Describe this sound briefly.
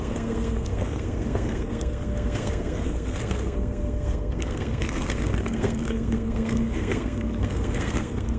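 Wood pellets pouring from a bag into a pellet smoker's metal hopper: a steady rushing rattle as the pellets pile up.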